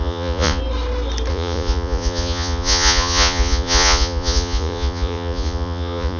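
Foil wrapper of a football trading-card pack being torn open and crinkled in gloved hands: a single tap early on, then a burst of crinkling and tearing through the middle, loudest in two peaks about a second apart.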